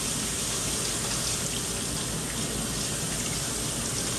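Kitchen faucet running hot water steadily into a stainless steel sink, splashing over hands being rinsed under the stream.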